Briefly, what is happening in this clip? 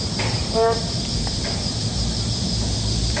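Boreal digging frogs (Kaloula borealis, 맹꽁이) calling.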